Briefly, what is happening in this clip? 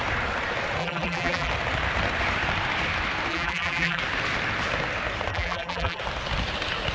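HO-scale model train running along KATO Unitrack, heard from a camera riding on the train.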